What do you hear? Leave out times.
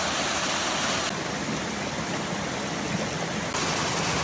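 Waterfall: a steady, loud rush of falling water that fills the whole range from low to high. Its loudness and tone change abruptly several times.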